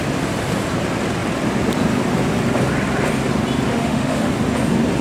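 A passenger train moving along the track, a steady rumble with a low hum, mixed with traffic on a wet road. It gets a little louder about one and a half seconds in.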